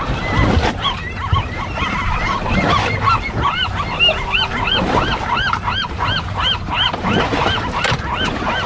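A flock of gulls calling, many short rising-and-falling cries a few a second, over wind and water noise. A few loud knocks right at the start.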